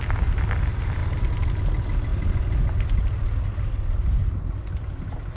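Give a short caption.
Wind buffeting the microphone of a mountain bike rider's helmet camera during a fast descent.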